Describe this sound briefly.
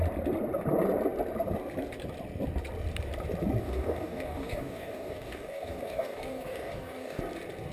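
Muffled underwater water noise on a submerged camera.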